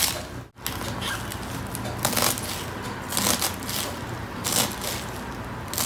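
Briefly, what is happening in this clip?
Knife chopping fresh cilantro (green coriander) on a wooden cutting board: irregular crisp chops of the blade through the leaves and stems onto the wood.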